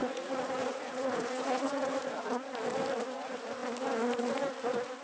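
Honeybees buzzing around an opened hive: a loud, continuous hum of many wavering, overlapping wingbeat tones.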